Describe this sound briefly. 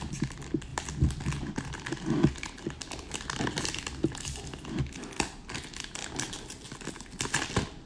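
Foil wrapper of an Upper Deck hockey card pack crinkling and tearing as it is worked open by hand, a stubborn pack that takes many tries.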